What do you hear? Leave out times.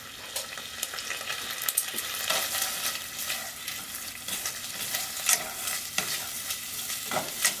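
Sliced pork frying in a nonstick pot, the sizzle growing steadily louder as the pot heats.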